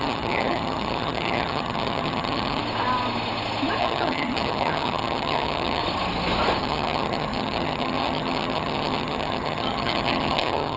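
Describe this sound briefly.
A BFI automated side-loader garbage truck's diesel engine idling steadily.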